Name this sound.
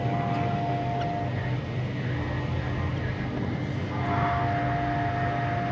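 machine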